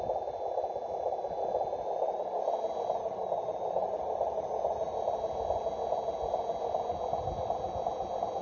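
Radio-controlled model semi-truck running as it crawls over rough ground and logs. Its drive makes a steady mechanical noise that holds unchanged throughout.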